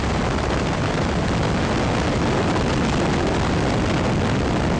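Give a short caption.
Twin-turbo Nissan 300ZX's 3.0 L V6 under hard driving on a race track, its engine note mixed with loud wind and road noise hitting the camera microphone.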